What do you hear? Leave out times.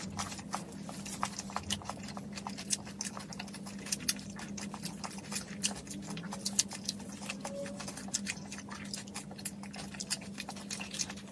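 Two people chewing and biting into cheeseburgers and French fries close to the microphone: a continuous run of small mouth clicks, over a steady low hum.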